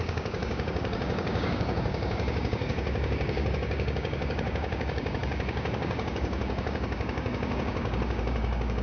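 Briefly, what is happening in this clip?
Diesel truck engine running close by, a loud, steady, rapid clatter, over the noise of heavy trucks passing on the highway.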